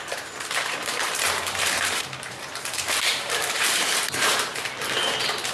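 Plastic bread bag crinkling and crackling as it is handled and opened, with two sharper snaps about three and four seconds in.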